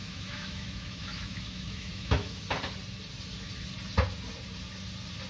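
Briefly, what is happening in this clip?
A pan being washed in a stainless steel kitchen sink: steady hiss with four sharp clanks of the pan knocking against the sink.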